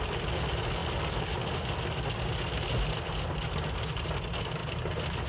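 Hail and heavy rain drumming on a car's roof and windshield, heard from inside the cabin as a dense, steady patter of small impacts over the low rumble of the moving car.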